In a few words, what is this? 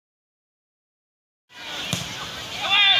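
football match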